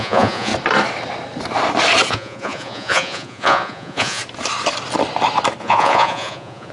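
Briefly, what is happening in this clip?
Handling a sealed hockey card box: lid and box parts scraping and tapping, a knife slitting the seal sticker on the inner box, and the cards being slid out. The sounds are irregular scrapes, taps and rustles with short pauses between them.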